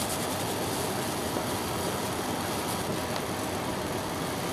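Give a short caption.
Steady background hiss with a few faint, soft rustles of a tissue being rubbed over the small synchronous swing motor.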